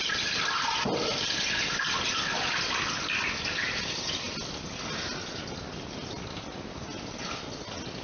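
Water pouring in a steady stream from a stainless-steel kettle into a Thermomix mixing bowl over rice in the cooking basket, growing quieter toward the end. A short knock about a second in.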